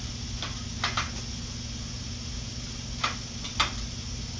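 A few light metal clicks and taps as the tailstock and its parts are handled and fitted onto the lathe bed: a couple about a second in, more between three and four seconds in. A steady low hum runs underneath.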